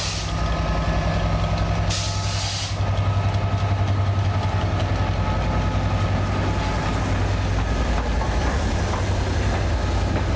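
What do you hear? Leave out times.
Class 67 diesel locomotive, its EMD V12 two-stroke engine running, passes close at low speed towing steam locomotive 60163 Tornado and a coach.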